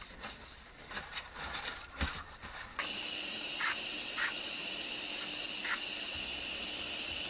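Cloth rustling and light clicks as a metal part is wiped down, then, about two and a half seconds in, an electrostatic powder-coating gun starts spraying with a steady hiss over a low hum, the hiss thinning near the end.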